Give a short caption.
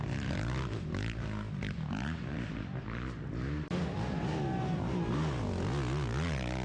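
Racing ATV engines revving up and down hard as quads power along a dirt woods trail, in several cut-together passes.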